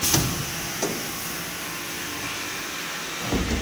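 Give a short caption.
Steady machine noise from a CNC paper tube cutting machine, broken by five sharp knocks spread through.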